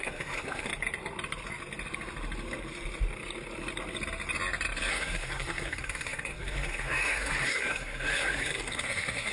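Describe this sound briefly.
Kawasaki JS550 stand-up jet ski's two-stroke engine revving up and down several times as its rebuilt motor is run in, over a steady rush of water. Several loud splashes come as the ski tips and the rider goes into the water.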